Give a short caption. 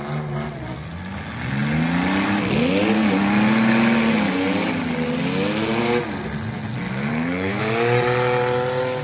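Engines of several demolition derby mini trucks and SUVs revving hard, again and again, each rev rising and falling in pitch, with more than one engine heard at once.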